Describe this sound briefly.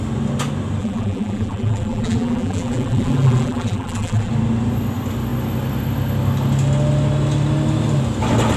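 City bus engine and drivetrain running under way, heard inside the passenger cabin, with a whine that rises in pitch as the bus gathers speed.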